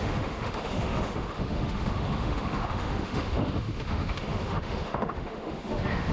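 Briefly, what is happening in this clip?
Wind buffeting the microphone over the rumble and rattle of an electric enduro mountain bike riding down a dry dirt trail, with many small irregular knocks from the bumps.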